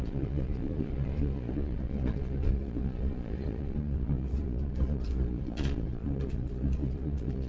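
Class 108 diesel multiple unit under way, heard from the driving cab: a steady diesel engine drone with scattered clicks and knocks from the wheels running over the track. A louder knock comes about five and a half seconds in.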